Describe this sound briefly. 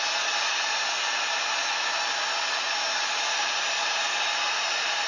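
Electric heat gun running steadily, a fan hum with a whine of several steady tones, heating shrink tubing over a brass fitting.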